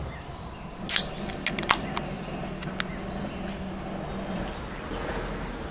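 Aluminium beer can opened by its pull tab: one loud sharp crack, followed by a few quieter clicks.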